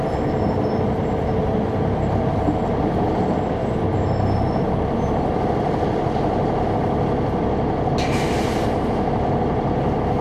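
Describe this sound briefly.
Caterpillar C9 diesel and ZF automatic transmission of an articulated transit bus heard from on board, pulling away and climbing in pitch.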